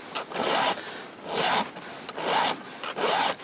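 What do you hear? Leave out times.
Round file pushed by hand through the cutter teeth of a chainsaw chain, sharpening it.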